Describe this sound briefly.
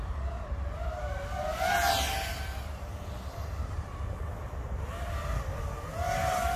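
FPV drone flying fast, its motors and propellers whining and bending up and down in pitch with the throttle.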